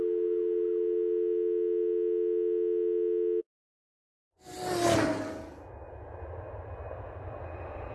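Telephone dial tone: two steady tones held together for about four seconds, then cut off sharply. After a second of silence comes a sudden loud noisy burst with a short falling whine, then a rumbling noise that slowly builds toward the end.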